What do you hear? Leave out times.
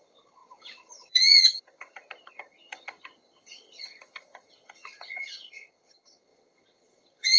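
Knysna woodpecker pecking at a branch in quick, irregular light taps while foraging for insects and larvae in small holes. Three short, loud, high-pitched calls break through the tapping, the last one after the pecking has stopped.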